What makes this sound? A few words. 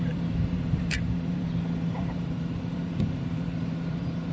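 engine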